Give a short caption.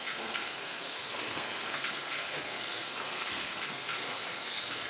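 Automatic carton case-packing machine running.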